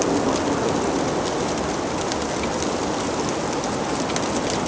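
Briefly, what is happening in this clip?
Steady outdoor wind noise, an even hiss and rumble on the microphone, with a few faint clicks of sticks and cord being handled.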